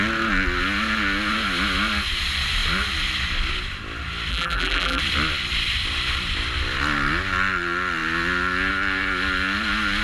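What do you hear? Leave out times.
Motocross bike engine heard from the bike, on and off the throttle around a dirt track.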